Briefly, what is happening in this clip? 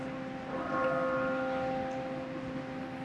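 Church bell tolling slowly.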